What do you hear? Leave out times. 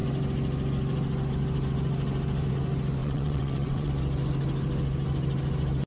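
Helicopter engine and rotor noise heard from inside the cabin: a loud, steady drone with a strong low hum.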